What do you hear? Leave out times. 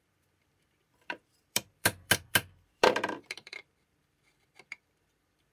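Sharp metallic clinks, clicks and knocks of dismantled car-horn parts (steel diaphragm, rings and housing) being handled and set down on a workbench and worked in a steel bench vise, in sped-up footage. The clicks come in an irregular rapid string, with denser clusters late on.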